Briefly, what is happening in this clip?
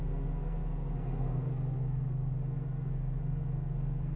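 Engine of a 1984 Toyota Sunrader, a Toyota 22R four-cylinder, pulling steadily uphill under load, heard from inside the cab.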